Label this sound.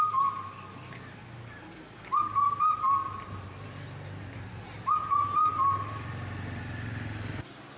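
bird call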